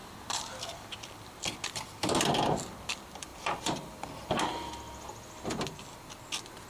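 The car's hood being unlatched and raised: a scraping rustle, then several sharp metal clicks and clunks, one followed by a brief metallic ring.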